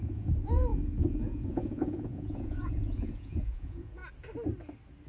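A small child's short, high-pitched wordless vocal sounds, a couple near the start and a longer rising-and-falling one near the end, over a steady low rumble.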